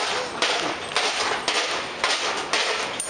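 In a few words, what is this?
footsteps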